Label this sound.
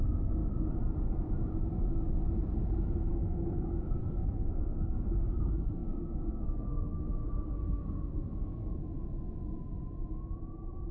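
drone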